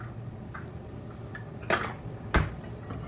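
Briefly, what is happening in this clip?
A handful of separate light clinks and knocks of an iron wok and kitchenware being handled on the stove.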